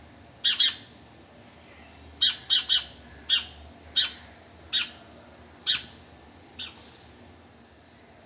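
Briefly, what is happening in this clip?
House sparrows chirping at a nest box.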